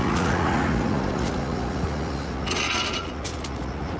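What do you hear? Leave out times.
Excavator's diesel engine running steadily, with road traffic passing and swelling.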